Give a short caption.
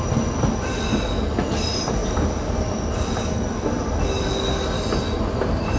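Passenger car of the White Pass & Yukon Route narrow-gauge train running on the rails with a steady rumble and rattle, heard from the car's open platform.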